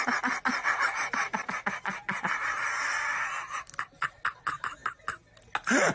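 People laughing and shrieking excitedly in quick, choppy bursts, with a drawn-out squeal of excitement early on and another rising squeal about six seconds in.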